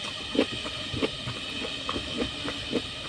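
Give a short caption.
Fingers mixing and squeezing rice with curry on a steel plate make faint soft squishes and small clicks against the metal, scattered irregularly. A steady high-pitched background hiss sits beneath them.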